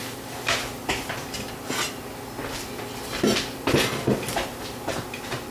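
Dishes and metal cookware clattering at a kitchen sink, with scattered light clinks and three louder knocks a little past halfway, as a stainless colander and strainer are lifted off the sink.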